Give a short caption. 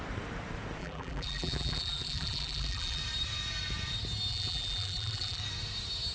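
Road traffic with a vehicle engine rumbling steadily.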